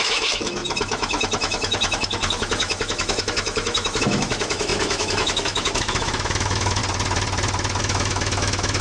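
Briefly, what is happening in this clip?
Farm tractor engine running with a rapid, even beat of firing strokes as the tractor drives along.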